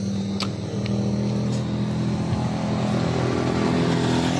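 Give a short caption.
A motor vehicle's engine drawing near and passing by.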